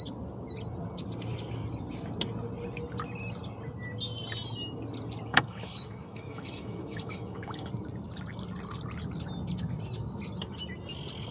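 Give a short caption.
Birds chirping and calling in many short notes throughout, over a low steady background noise.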